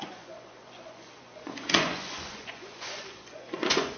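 Hard plastic toys clacking and knocking as they are handled, with a sharp clack just after the start, a louder one about two seconds in and another near the end.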